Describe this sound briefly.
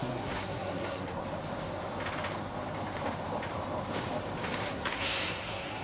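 Volvo B9TL double-decker bus heard from inside while driving.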